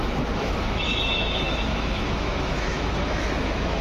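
Steady outdoor traffic noise with a low rumble, and a brief faint high tone about a second in.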